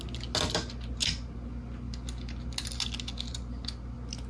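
Light clicking and tapping of small hard objects being handled, with a few sharper clicks in the first second and a half, then scattered fainter ticks over a faint steady hum.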